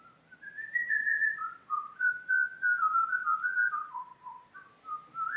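A man whistling a wandering tune, one clear note at a time, stepping and sliding up and down, with a brief lull about four and a half seconds in.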